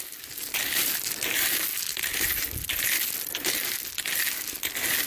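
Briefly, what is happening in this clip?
Small metal hand rake scraping through a pile of gravel, the stones crunching and clicking against each other.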